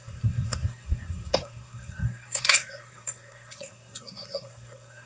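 A few faint, sharp metallic clicks and soft knocks from a half-laced motorcycle wheel with loosely fitted spokes and nipples being handled, with the clearest click a little under three seconds in.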